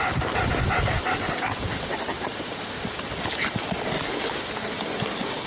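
A German shepherd sniffing and pushing through long grass, with faint panting and scattered soft rustles and small crackles.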